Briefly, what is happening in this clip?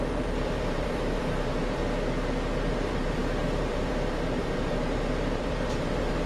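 Cummins ISL diesel engine of a 2010 Gillig Low Floor bus, heard from inside the cabin. It idles with a steady low hum.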